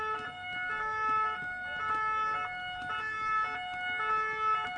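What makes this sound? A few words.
siren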